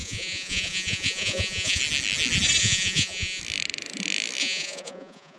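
Fly reel's clicker drag ratcheting as the spool turns while a trout is played on the line: a rapid, pulsing run of fine clicks that cuts off suddenly near the end.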